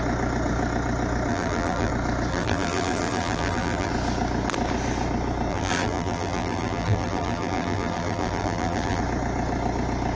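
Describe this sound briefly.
An engine idling steadily.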